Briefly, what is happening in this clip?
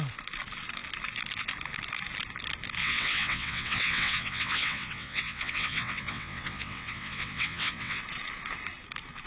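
Mountain bike rolling fast down a wet dirt trail.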